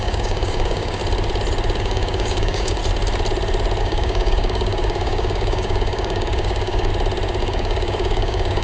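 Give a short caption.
Film projector running steadily: a continuous mechanical whir and hum from its motor and film transport.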